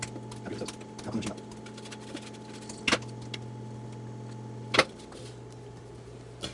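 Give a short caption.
Scattered clicks and knocks of a plastic food-processor bowl and its metal dough blade being handled and set down on a stone counter while dough is scraped out, over a steady low hum.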